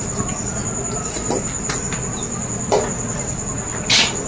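Rhesus macaque scrubbing inside a small steel bucket: a few light knocks, then a short rasping scrape near the end. A steady high-pitched whine runs underneath.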